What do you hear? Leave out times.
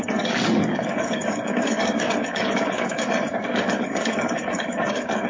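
Hand-cranked zaguri, a Japanese thread winder with a cast-iron flywheel, whirring steadily as its wooden frame spins and takes up thread.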